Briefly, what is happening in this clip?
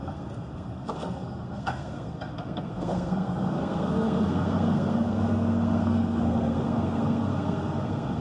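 Crane Carrier garbage truck's engine running.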